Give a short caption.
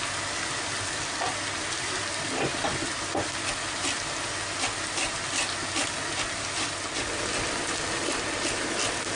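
Diced peppers, onion and garlic sizzling steadily in olive oil in a frying pan, with a chef's knife chopping parsley on a plastic cutting board: a run of quick taps.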